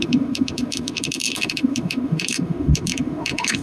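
Light, irregular clicking and ticking, in quick clusters around the middle, as a hot glue gun and a small craft-stick quadcopter frame are handled, with a soft bump near the end.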